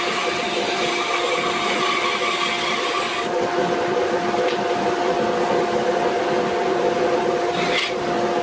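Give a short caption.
Rikon bandsaw with a variable-speed DVR motor running steadily, its 6-tooth skip blade cutting a 2x4 wood blank, under the constant hum of dust extraction drawing through the saw's hose.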